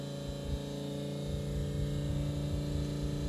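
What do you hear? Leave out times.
Electric transfer pump on a diesel fuel cell, run from a jump-starter pack, giving a steady hum as it pumps diesel.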